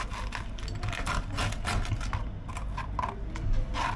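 Knife cutting tortillas into triangles: an uneven, rapid series of short clicks and taps.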